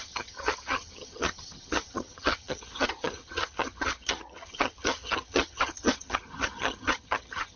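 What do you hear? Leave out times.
Close-miked chewing of food.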